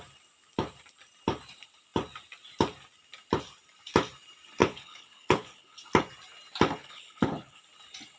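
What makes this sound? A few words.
knocking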